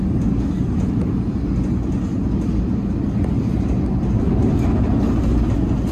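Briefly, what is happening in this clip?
Eurotunnel Shuttle train running through the Channel Tunnel, heard from inside a car-carrying wagon: a steady low rumble of the wheels and wagon, climbing the gradient toward the UK end.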